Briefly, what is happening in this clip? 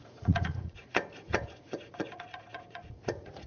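Irregular metal clicks, taps and knocks as a replacement alternator is handled and worked onto its mounting ears by hand, with a low steady hum underneath.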